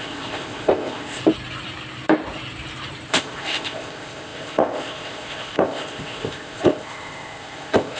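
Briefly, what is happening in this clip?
Machete chopping a banana trunk into pieces on a concrete slab.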